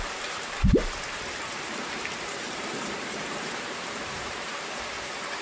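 Steady heavy rain, with two loud plops that each rise in pitch, about half a second and half a second in.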